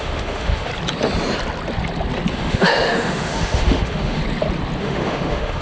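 Water lapping at a rocky shoreline over a steady low rumble, with a short rushing splash-like noise about two and a half seconds in.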